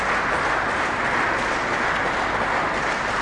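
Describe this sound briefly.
Audience of many people applauding steadily.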